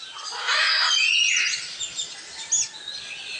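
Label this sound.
macaw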